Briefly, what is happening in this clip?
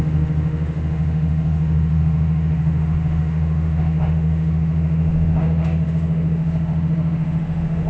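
Diesel railcar running under power, heard from inside the passenger cabin.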